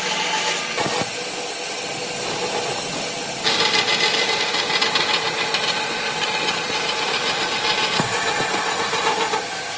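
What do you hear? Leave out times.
Band saw running and cutting through wooden blocks: a steady machine hum with the blade's hiss through the wood, changing abruptly a couple of times.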